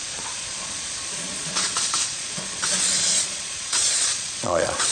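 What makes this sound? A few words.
spray can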